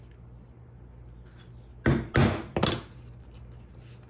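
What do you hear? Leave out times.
A mallet striking a 4 mm stitching iron to punch stitch holes through leather.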